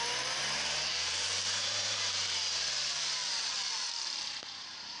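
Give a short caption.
2018 LDV G10's 2.0-litre four-cylinder engine running in its engine bay.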